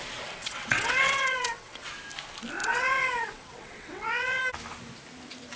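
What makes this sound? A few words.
cat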